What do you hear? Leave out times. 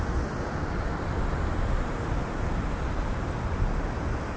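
Snowstorm wind blowing steadily, a rushing noise that rises and falls in gusts, with a few louder low rumbling surges.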